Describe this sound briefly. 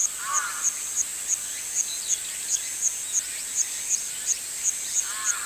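Summer rural morning ambience.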